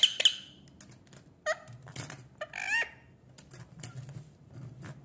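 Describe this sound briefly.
Indian ringneck parakeet pushing a small wire toy shopping cart across a tiled floor: the cart rolls and rattles with scattered clicks and a few short rising squeaks.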